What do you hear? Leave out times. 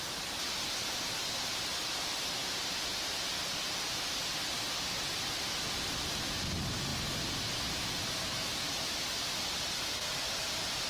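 Heavy rain pouring down in a steady, even hiss.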